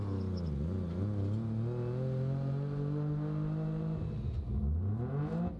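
Street-ported rotary engine of a turbocharged Mazda RX-7 pulling under acceleration with no boost. Its pitch dips about half a second in, then climbs steadily for about three seconds. Near the end it drops, rises sharply once more and falls away.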